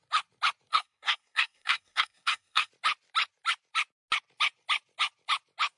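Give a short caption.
German Shepherd dog panting.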